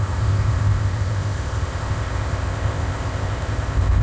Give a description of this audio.
A small village in the evening, Traffic Sound, Sound of insects, Dogs barking, Zoom H2n MS +XY